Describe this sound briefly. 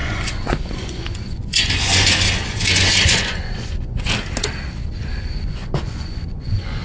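Scattered clicks, knocks and rattles from an adult tricycle's metal frame and wire baskets as it is lifted and turned by hand.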